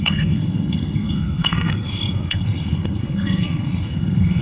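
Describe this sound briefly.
Metal spoon clinking against ceramic bowls as chicken pieces are stirred into a spice marinade.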